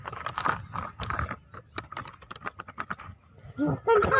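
A quick run of small clicks and scrapes as a plastic toy excavator's bucket digs into dry soil and tips it into a plastic toy dump truck. A voice starts near the end.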